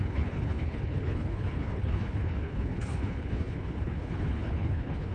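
Norfolk Southern freight train rolling past, its cars and wheels on the rails making a steady low rumble, with a brief high-pitched sound about two and a half seconds in.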